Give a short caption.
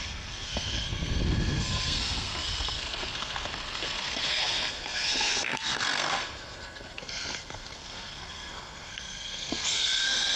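Traxxas 1/16 E-Revo radio-controlled truck's electric motor whining up and down in pitch over several passes as it speeds up and slows, with tyre hiss over wet concrete.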